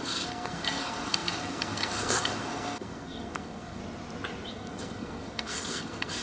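Chopsticks clicking and scraping against a porcelain rice bowl as rice and pickled radish greens are shoveled into the mouth, with eating noises. Irregular light clicks and short scrapes, the loudest two sharp clicks near the end.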